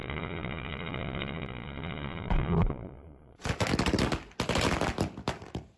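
A chakri ground spinner hisses as it spins, then a loud bang about two and a half seconds in, followed by a dense run of rapid firecracker bursts: the spinner's sparks have set off the Murga Chhap crackers lying beside it. The sound stops abruptly near the end.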